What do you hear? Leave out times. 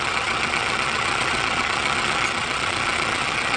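Diesel engine, out of its vehicle and mounted on the ground, idling steadily during a test run after repair.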